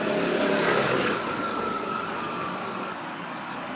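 A car driving past, its noise swelling to a peak about a second in and then fading away.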